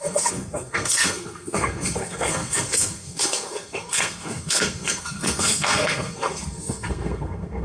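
Paper planner pages and a sticker sheet being handled, with stickers peeled off and pressed down: an irregular series of crinkles, scratches and taps.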